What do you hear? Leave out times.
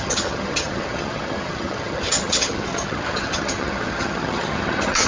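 Irregular light clicks and taps of small metal parts and tools being handled at a bicycle frame.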